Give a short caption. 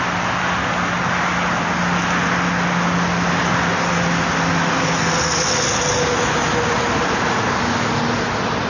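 Car engines idling with a low steady hum, over an even hiss of traffic and outdoor noise.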